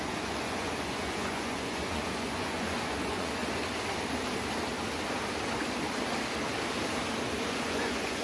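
Rainwater flooding across paved ground and grass in heavy rain, a steady, even rushing of moving water.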